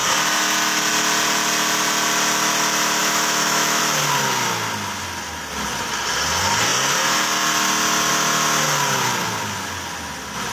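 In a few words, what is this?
diesel engine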